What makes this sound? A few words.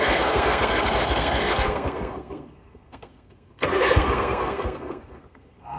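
lawn mower engine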